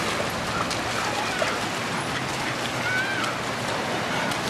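Steady rush of surf and wind with dogs splashing through shallow seawater, and a few faint, short high-pitched calls.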